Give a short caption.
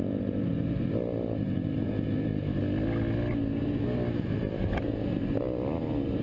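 Four-stroke Yamaha dirt bike engine running hard along a rough trail, its pitch rising and falling with the throttle. Scattered knocks and clatter come from the bike going over the bumpy ground.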